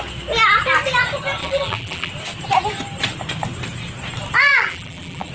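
Children's high-pitched voices calling out in short bursts, once about half a second in and again near the end, with scattered light clicks and knocks between.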